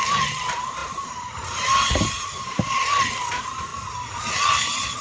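Electric slot car motors whining steadily as the cars lap the plastic track, swelling louder as they pass close, with two short knocks about two seconds in.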